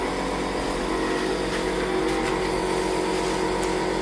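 A small electric motor or appliance running with a steady hum, holding several even tones throughout.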